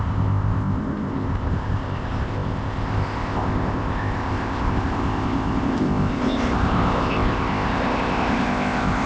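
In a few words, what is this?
traffic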